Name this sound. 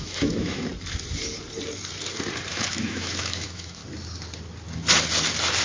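crumpling wrap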